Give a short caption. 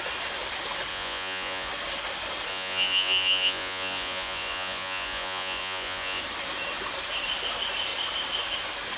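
Steady rush of running water.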